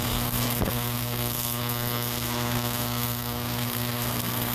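A 15,000-volt, 40-milliamp transformer humming steadily while it arcs through a folded foil gum wrapper, the arcs hissing faintly. A sharp snap comes just under a second in.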